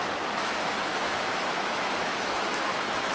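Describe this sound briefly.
Rain falling steadily onto flooded paved ground, a dense even hiss of splashing drops with faint scattered ticks of single drops.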